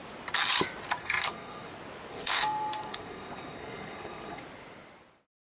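Two short bursts of noise and a single sharp click over a steady hiss, the hiss stopping about four and a half seconds in.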